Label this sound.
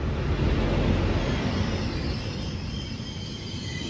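train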